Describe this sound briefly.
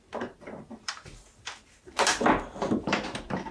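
Wooden boards and bar clamps being handled on a plywood panel: irregular knocks, clicks and rattles of wood on wood and clamp hardware.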